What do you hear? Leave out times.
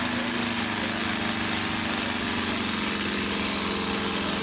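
Quarter-scale model four-cylinder inline aircraft engine running steadily.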